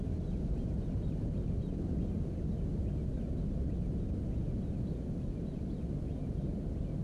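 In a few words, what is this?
wind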